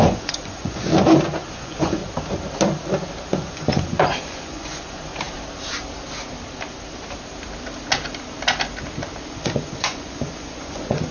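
Hands handling a laptop's plastic underside and working its battery release latches: scattered sharp clicks and knocks. They come in a cluster at first, then go quiet for a few seconds, then return as single clicks about a second apart near the end.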